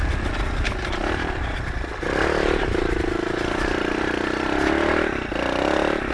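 Kawasaki KLX110 pit bike's small four-stroke single-cylinder engine running hard under throttle as it climbs a rough grassy hill. The engine note comes up strong and wavers about one and a half seconds in. Scattered knocks and rattles come from the bike bouncing over the bumpy ground.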